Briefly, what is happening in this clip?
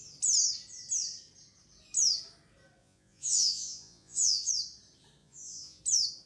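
Female white-eye (pleci) calling noisily.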